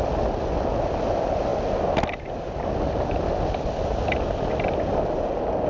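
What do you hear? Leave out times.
Wind rushing over the microphone of a hang glider's keel-mounted camera in a fast final glide.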